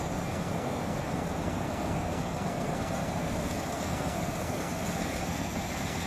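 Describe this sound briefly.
Tractor-driven Diamond thresher running steadily while threshing taramira: the tractor engine's low drone under load mixed with the rushing whirr of the threshing drum and fan.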